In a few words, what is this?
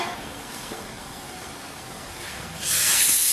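air blow gun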